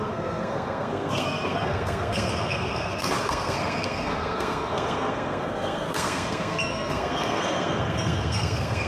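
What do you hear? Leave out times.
Badminton rally: rackets striking the shuttlecock in sharp, irregular cracks, with sneakers squeaking on the wooden court floor, echoing in a large hall. Players and onlookers talk underneath.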